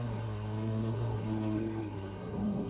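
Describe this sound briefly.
Land Rover Discovery engine revving hard under load as it drives through a deep, water-filled mud rut.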